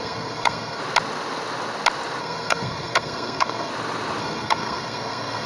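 Computer mouse button clicks: about eight sharp single clicks at irregular intervals over faint background hiss.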